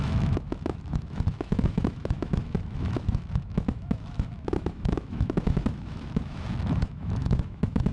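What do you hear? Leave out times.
Fireworks display.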